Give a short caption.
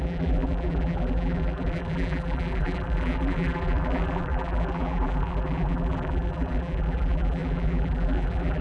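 Double-stack intermodal freight train rolling past: a loud, steady rumble of the cars' wheels on the rails.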